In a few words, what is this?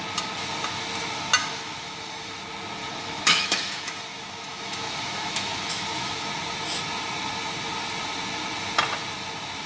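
frying pan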